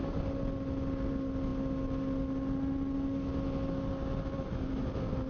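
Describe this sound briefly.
Honda CB650R's inline-four engine accelerating hard on the highway.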